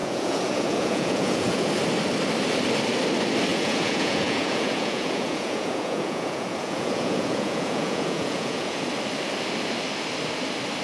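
Surf washing on the shore, a steady hiss that swells and eases, with some wind on the microphone.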